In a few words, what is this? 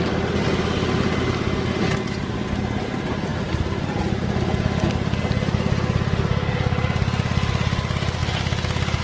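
tractor engine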